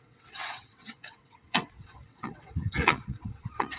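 Irregular knocks and clanks of work on steel pile cap formwork, a handful of separate strikes with the loudest cluster about three seconds in.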